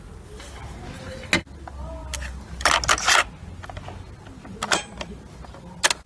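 Sharp plastic clicks and clacks of a cassette being loaded into a Sanyo Little Mini radio-cassette player: a single click, a quick cluster of clacks about halfway through, then the deck's door snapping shut and a piano-key control being pressed near the end.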